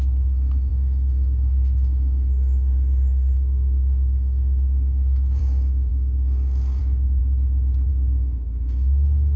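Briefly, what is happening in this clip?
The 1967 Clark Cortez motorhome's swapped-in 5.3 LS V8 running under way, heard from inside the cab as a steady deep drone.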